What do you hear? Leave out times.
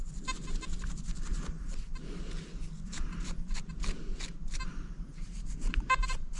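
A wooden stick scraping caked soil off a small dug-up metal lid, the cap of an old salt shaker.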